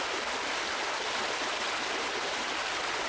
Soundscapes > Nature
water-in-stream-16801
relaxing water flowing through a stream
liquid, relaxing, water